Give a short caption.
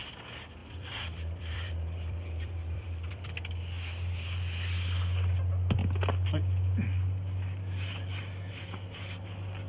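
Hand brush scrubbed back and forth over a brick wall with freshly raked mortar joints, sweeping off the leftover mortar dust in repeated rasping strokes.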